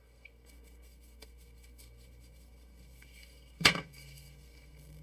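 Gloved hands handling a gold-leafed metal part on a workbench: light clicks and rustles, then one sharp knock of hard objects a little under three and a half seconds in, over a low steady hum.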